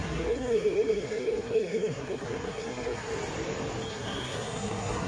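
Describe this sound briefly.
Steady aircraft noise: an even rumble with a steady mid-pitched whine held over it.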